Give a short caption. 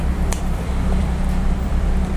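A string of light, sharp clicks and taps, spaced irregularly, over a steady low hum.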